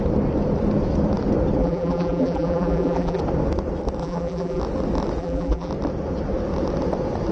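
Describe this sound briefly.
Steady wind rush buffeting the microphone of a camera on a bicycle at racing speed, with tyre and road noise underneath and a few faint ticks.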